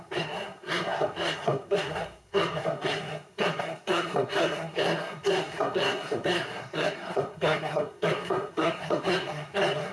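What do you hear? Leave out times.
Jeweller's saw with a coarse 3/0 blade cutting through a cast metal ring more than 3 mm thick, held on a wooden bench pin.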